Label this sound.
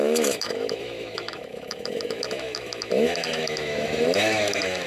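motorcycle engine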